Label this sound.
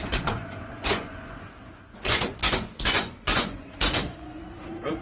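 submarine motor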